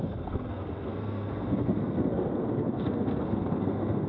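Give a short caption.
Stels 800D quad bike's engine running while the quad is ridden, with wind noise on the microphone.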